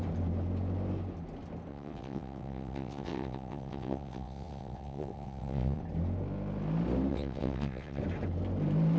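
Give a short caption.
VW Golf Mk1's 1.8-litre 16-valve four-cylinder on twin Weber carburettors, heard inside the cabin while driving.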